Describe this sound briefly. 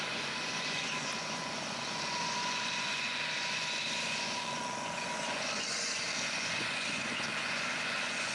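Steady engine and machinery noise of corn-harvest equipment, a combine harvester working the field and a tractor pulling a grain cart.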